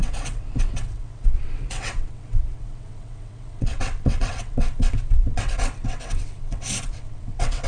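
Black felt-tip marker writing on paper: short, irregular pen strokes, with a brief lull about two and a half seconds in.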